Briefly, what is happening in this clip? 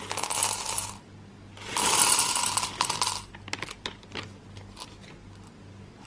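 Hard candy-coated Reese's Pieces poured from the bag into a glass tumbler, clattering against the glass and each other.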